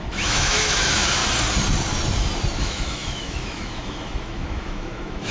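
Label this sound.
electric drill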